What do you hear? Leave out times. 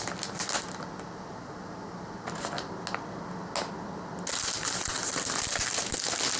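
Plastic packaging bags crinkling in several bursts as they are handled, with quieter rustles and a few sharp taps in the pauses between.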